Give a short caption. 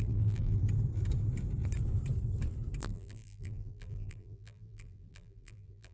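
Inside a car.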